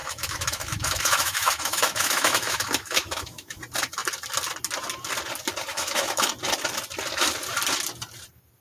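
Rustling and crinkling of gift packaging as a piece of cotton fabric is pulled out and handled, a dense run of small crackles that stops shortly before the end.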